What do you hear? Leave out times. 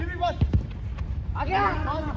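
A football being kicked on an artificial-turf pitch.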